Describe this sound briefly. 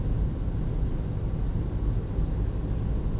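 Steady road and engine noise heard inside a car's cabin while it cruises at highway speed, a constant low rumble.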